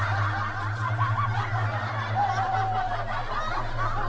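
Laughter: overlapping snickering and chuckling, over a steady low hum.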